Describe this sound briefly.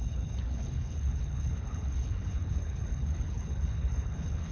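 Crickets calling in one steady, high, unbroken trill, over a low background rumble.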